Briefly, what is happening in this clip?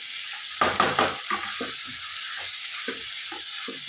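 Paneer and chickpea bhurji sizzling in a nonstick kadai while a spatula stirs and scrapes through it, with irregular taps against the pan.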